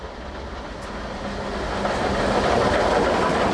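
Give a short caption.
Union Pacific Big Boy 4014 steam locomotive and its train passing by, with the clatter of wheels over the rails.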